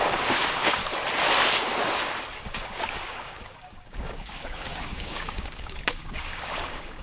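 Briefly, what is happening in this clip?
Muddy water splashing and sloshing as an Asian elephant stirs and kicks through a mud wallow, a dense, continuous wash of splashes.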